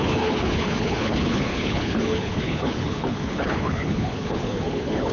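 Bwxz passenger coaches rolling past at low speed, their wheels clicking irregularly over rail joints over a steady rumble. A faint wheel squeal comes and goes.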